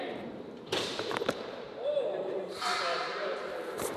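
Two sharp knocks of boards on a concrete floor, about a second and one and a half seconds in, followed by a short rush near the three-second mark, over distant voices echoing in a large hall.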